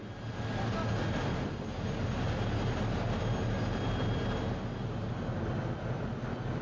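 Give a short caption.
Tugboat's engines running steadily as a low, continuous drone.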